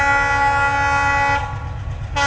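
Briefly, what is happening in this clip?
Diesel locomotive's horn sounding in long blasts.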